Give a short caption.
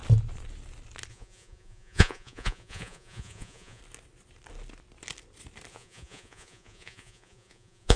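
Blocks of gym chalk crumbled and crushed by hand: irregular sharp snaps and crunches as chunks break apart.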